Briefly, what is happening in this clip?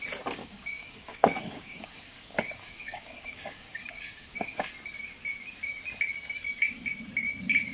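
Knocks and clacks of bamboo poles and split bamboo slats being handled and laid on a pole frame.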